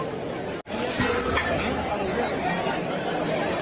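A crowd of spectators chattering: overlapping voices with no clear words. The sound cuts out for an instant about a second in.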